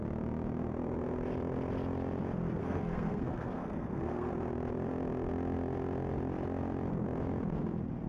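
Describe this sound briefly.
Racing ride-on lawnmower engine heard onboard, run hard at high revs.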